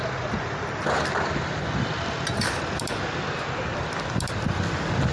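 Outdoor construction-site ambience: a steady low rumble with a few sharp knocks and clicks. Near the end comes one loud metallic clink that keeps ringing.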